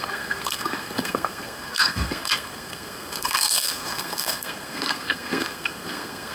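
A person biting into and chewing breaded fried fish and crinkle-cut French fries. Sharp crunches come around two seconds in, a longer crunch about three and a half seconds in, and softer chewing between and after.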